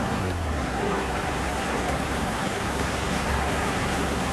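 Steady engine drone and road noise of a moving vehicle, heard from inside the vehicle.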